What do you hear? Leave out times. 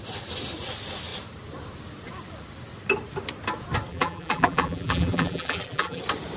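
Steel hand tools working on a heavy truck wheel.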